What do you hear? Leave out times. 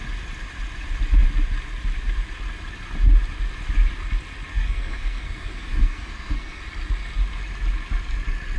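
A shallow rocky creek babbling over small riffles, a steady water sound, with irregular low thumps over it.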